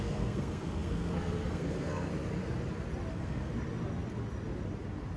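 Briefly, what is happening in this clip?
City street traffic running steadily.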